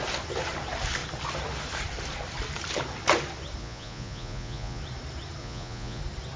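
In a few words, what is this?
wading splashes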